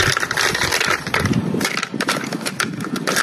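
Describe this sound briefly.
Ice cubes being cracked loose from an ice cube tray and picked out by hand: a run of irregular sharp cracks, crunches and clinks.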